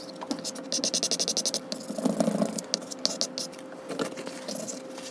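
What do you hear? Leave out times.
Sped-up scraping of a plastic card spreading acrylic paint across illustration board.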